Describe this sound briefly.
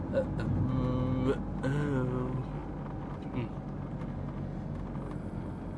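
Steady low rumble of a car's engine and tyres heard from inside the cabin while driving.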